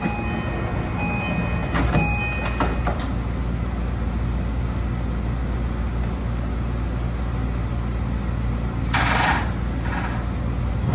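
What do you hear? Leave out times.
BEC819-series DENCHA battery-electric train heard from the cab, a steady low rumble of running on the rails.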